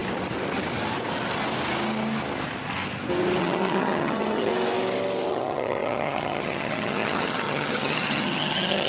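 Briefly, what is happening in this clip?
Classic muscle cars pulling away one after another, their loud engines revving up with rising pitch as each accelerates past.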